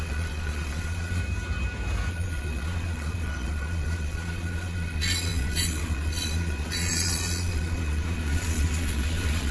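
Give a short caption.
Freight cars of a Union Pacific manifest train rolling slowly through a grade crossing under a slow order.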